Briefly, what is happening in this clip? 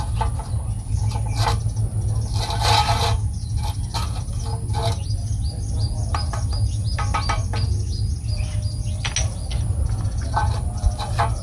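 Stone cladding strips clicking and tapping as they are set by hand onto a pillar, with a few short scrapes, over a steady low rumble.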